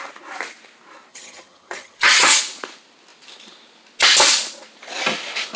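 Two loud sharp bangs about two seconds apart, each a quick double knock, amid lighter knocks and clatter from work on wooden cat-tree parts at a workbench.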